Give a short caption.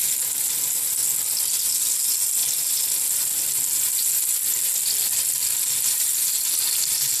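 Chana dal dhoka pieces shallow-frying in hot oil in a nonstick pan: a steady sizzle with fine crackles of spattering oil.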